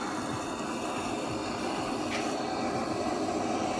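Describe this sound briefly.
Handheld butane blowtorch burning steadily, its flame held over sushi rolls to sear them.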